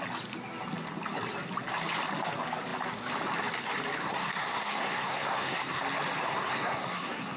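Water splashing and sloshing as dogs wade through shallow water pooled on a mesh pool cover. The splashing builds up to its loudest about halfway through, then eases off.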